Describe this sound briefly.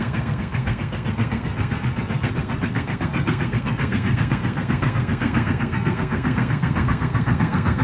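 Steam locomotive whistle sounding a long chord-like blast.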